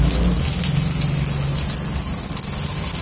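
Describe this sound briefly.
Wheat-flour ada batter sizzling on a hot iron tawa.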